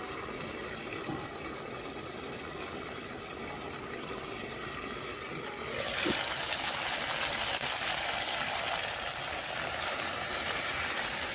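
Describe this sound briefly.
Mutton sizzling as it fries in a black iron kadai over a wood fire.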